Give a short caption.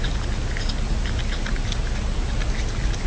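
Raccoon munching on an apple: faint, irregular crunchy clicks of chewing, scattered through the whole stretch.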